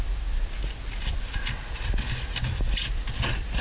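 Scattered light knocks and scrapes of loose rotten timber and fibreglass debris being handled in a boat's stringer channel, a few sharp clicks about two to three and a half seconds in.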